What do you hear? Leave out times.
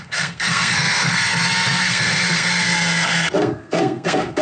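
Makita cordless drill-driver driving screws into plywood: several short trigger bursts.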